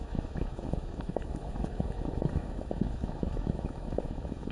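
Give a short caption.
Bubbling lava ambience: a steady, low, thick bubbling with frequent small pops scattered irregularly throughout.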